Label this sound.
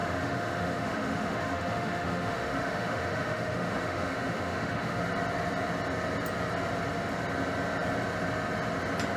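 metal lathe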